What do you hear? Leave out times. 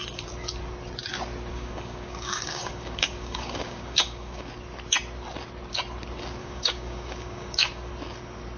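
Crunching and chewing of a dried, salt-seasoned tarantula.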